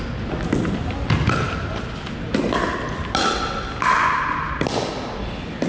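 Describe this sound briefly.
Pickleball rally.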